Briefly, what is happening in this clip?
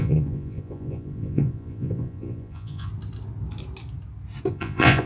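Handling noise from a toy sewing machine's plastic housing and metal shafts: scattered clicks and knocks as parts are fitted together and a screwdriver works a screw, two of the knocks much louder than the rest.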